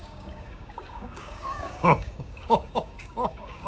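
A voice giving five short calls about half a second apart, each falling in pitch, starting about halfway through, over faint water lapping.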